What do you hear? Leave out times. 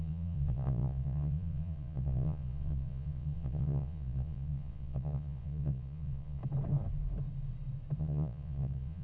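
Car driving on a wet road, heard inside the cabin: a steady low engine and tyre drone with frequent irregular taps and knocks over it.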